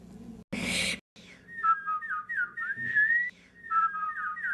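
A short hiss about a second in, then a run of high whistled chirps that slide up and down in pitch, with a brief pause a little past the middle.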